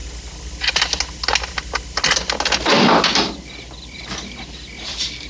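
A door being opened: a quick run of clicks and rattles, then a louder thump about two and a half seconds in.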